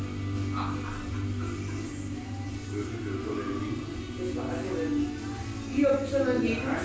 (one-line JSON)
{"title": "wien x - steirerhof", "date": "2015-02-15 21:20:00", "description": "steirerhof, senefeldergasse 25, 1100 wien", "latitude": "48.17", "longitude": "16.38", "altitude": "216", "timezone": "Europe/Vienna"}